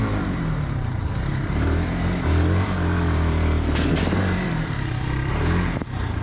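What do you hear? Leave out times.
Motorcycle engine running and being revved.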